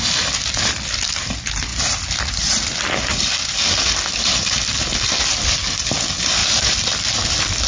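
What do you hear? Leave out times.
Straw hand broom sweeping dry, dusty ground strewn with gravel, in repeated brisk scratchy strokes.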